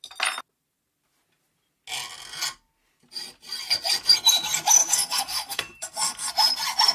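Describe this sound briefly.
Hand hacksaw cutting a small steel part held in a vise.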